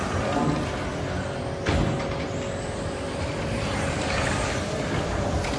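1:10 electric RC touring cars with 17.5-turn brushless motors running laps on a carpet track, a high-pitched whine that swells and fades as the cars pass. A single sharp knock about one and a half seconds in.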